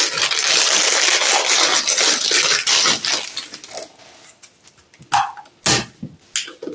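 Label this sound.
plastic packaging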